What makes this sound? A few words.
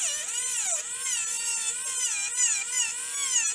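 rotary tool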